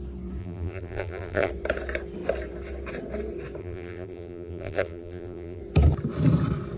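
Light clicks and scratchy handling sounds from a paper UHT milk carton being closed, then a dull thump about six seconds in with a brief rustle after it, over a faint steady hum.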